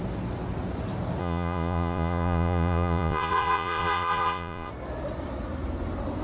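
A car horn sounds in a quick string of about six short toots near the middle, over a steady low rumble of street traffic.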